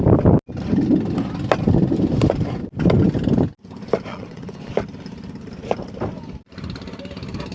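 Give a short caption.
Kitchen knife cutting a squash on a wooden cutting board.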